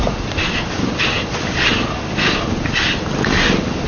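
Soft rhythmic rubbing strokes, about two a second, with a brief faint click about three and a half seconds in.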